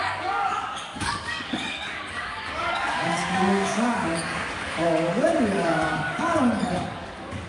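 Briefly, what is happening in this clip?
A basketball bouncing on a hardwood gym floor during play, with spectators talking and calling out in a large echoing gym.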